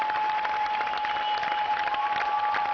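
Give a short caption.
A large concert crowd applauding and cheering without a break: dense clapping with long, held tones from the crowd rising and falling over it.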